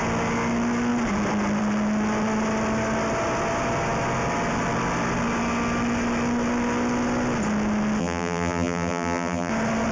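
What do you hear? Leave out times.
Renault Clio Cup III race car's 2.0-litre four-cylinder engine running hard at high revs, heard from inside the stripped cabin.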